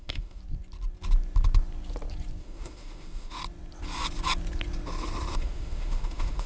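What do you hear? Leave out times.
Pencil graphite scratching across drawing paper in quick sketching strokes.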